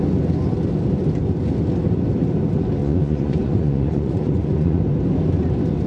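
Airbus A321-231 cabin noise in flight, heard from a window seat over the wing: the steady, even drone of its IAE V2500 engines and the airflow past the fuselage, with no changes.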